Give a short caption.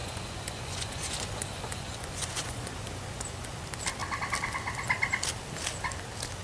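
Gray squirrel lapping water from a plastic dish.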